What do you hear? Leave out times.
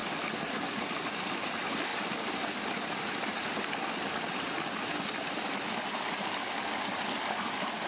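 Small waterfall and stream rushing steadily over rocks, an even, unbroken wash of water noise.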